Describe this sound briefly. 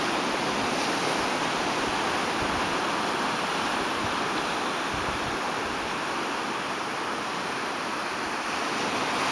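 Small ocean waves breaking and washing up a beach.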